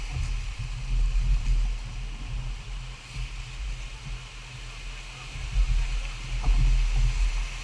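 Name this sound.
rapid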